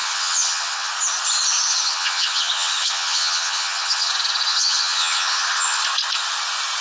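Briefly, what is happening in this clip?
Small songbirds chirping and calling.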